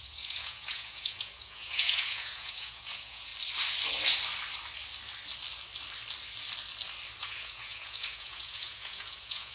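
Pomfret fish steaks frying in oil on a cast-iron dosa tawa: a steady crackling sizzle that swells louder about two seconds in and again about four seconds in as the pieces are turned over with a spatula.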